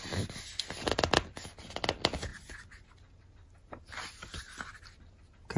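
Pages of a paper booklet being turned by hand: a quick run of faint paper rustles and crinkles in the first two and a half seconds, then a few more around four seconds in.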